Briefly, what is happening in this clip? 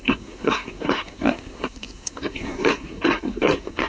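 A person biting and chewing hard, crunchy pieces: crisp crunches in quick succession.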